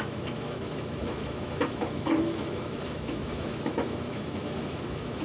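Front-loading washing machine drum turning with a cat inside: a steady low hum with four short knocks from inside the drum, the loudest a little under two and a half seconds in.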